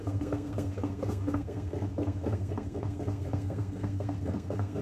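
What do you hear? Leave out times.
Electric meat grinder running: a steady motor hum with rapid crackling and squelching as a soft, sticky mix is forced through the plate and extruded.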